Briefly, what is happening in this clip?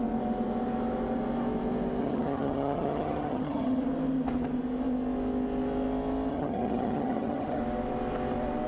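Yamaha R1's inline-four engine under way at freeway speed, its note repeatedly climbing and dropping back as the throttle is worked, over a steady rush of wind.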